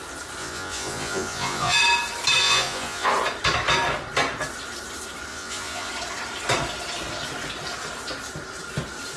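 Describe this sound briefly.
Washing up at a kitchen sink: a tap runs while dishes and pans clink and rattle.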